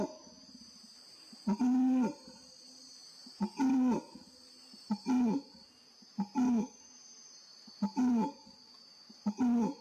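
An orangutan calling over and over: about seven loud, moaning calls of roughly half a second each, every one rising then falling in pitch, a second or so apart. A steady high insect drone runs underneath.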